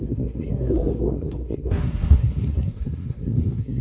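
Crickets chirring steadily at a single high pitch in the grass, over a low, uneven rumble of wind on the microphone.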